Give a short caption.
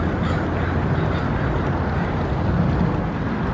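Steady low rumble of wind.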